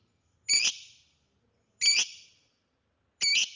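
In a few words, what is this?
lovebird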